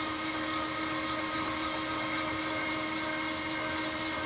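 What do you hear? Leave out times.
Mammoth 800 RC Genie concrete floor grinder running steadily while wet-grinding a concrete floor under water. A loud, even motor whine with several held tones over a low rumble.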